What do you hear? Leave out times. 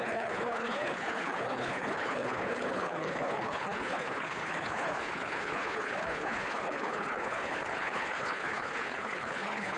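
Sustained applause from a large crowd of standing legislators, steady throughout, with voices calling out over the clapping.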